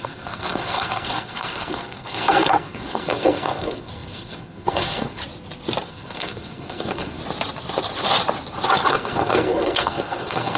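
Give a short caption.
Padded nylon fabric and webbing of a Makita two-shoulder trimmer harness rustling and rubbing as it is handled, with now and then a sharper tap or click.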